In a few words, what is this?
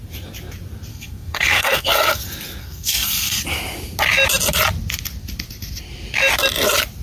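digging scoop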